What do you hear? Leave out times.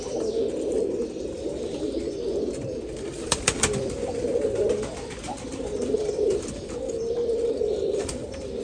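Albanian highflyer pigeons cooing steadily, several birds at once. A few brief spells of wing flapping break in.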